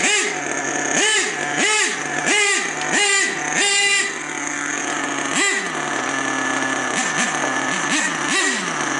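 Traxxas Savage X 4.6 RC monster truck's small two-stroke nitro engine revving in quick throttle blips, about three every two seconds, each pitch rising sharply and falling back. The last blip is held briefly about four seconds in, then comes one more rev, then an idle with a few short light blips near the end.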